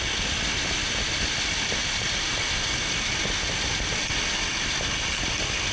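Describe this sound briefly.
Mercedes-Benz Unimog 404 fire tender's petrol engine running at low speed as the truck drives slowly up to and past the listener, a steady low rumble.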